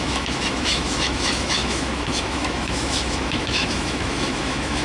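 Chalk writing on a chalkboard, faint: a string of short, irregular strokes and taps as words are written.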